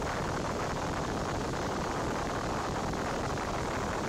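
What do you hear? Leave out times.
Cessna 172 engine and propeller in flight, heard inside the cabin as a loud, steady drone blended with airflow noise.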